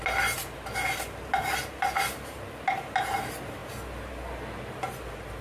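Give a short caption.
Spatula stirring and scraping fried bitter gourd and onion in a pan.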